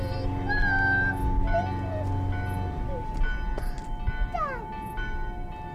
bells from Saint Vitus and Strahov Monestary
20 September 2011, 18:00